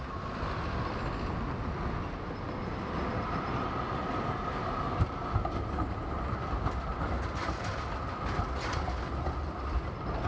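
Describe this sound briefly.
Electric street trams rolling through a tram-track intersection: a steady rumble of wheels on rail with street traffic, and scattered clicks as the wheels cross the track joints and crossings.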